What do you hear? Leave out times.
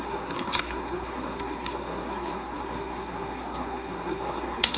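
Steady hum of a kitchen appliance, with a few light clicks and taps as a silicone pastry brush is dipped into a glass measuring cup and dabbed onto biscuit dough.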